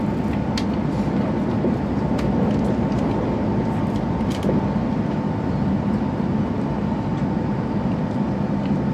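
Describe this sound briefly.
Steady running noise of a W7 series Hokuriku Shinkansen heard inside the car: a constant low rumble with a steady high whine, and faint scattered ticks.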